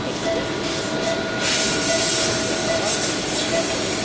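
Steady hiss and hum of operating-room equipment, with a faint steady tone running through it.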